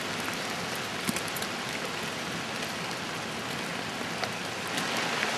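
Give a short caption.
Steady rain falling with a constant hiss and a few scattered drops ticking close by.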